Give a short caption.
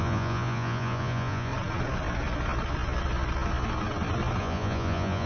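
Car engine idling steadily, a constant low hum with an even pitch.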